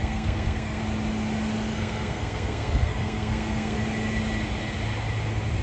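Beach-cleaning tractor towing a sand rake, its engine running steadily with a low, even hum.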